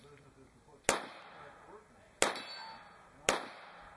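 Three pistol shots fired at a steady, unhurried pace, a little over a second apart, each a sharp crack with a short echo.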